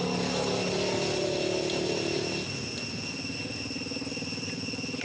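A motor vehicle's engine running in the background, dropping to a lower pitch a little over halfway through. Behind it is a steady high insect drone.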